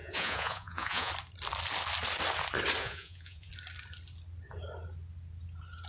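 Footsteps crunching through dry fallen leaves, a quick run of crackly steps for about three seconds, then much quieter.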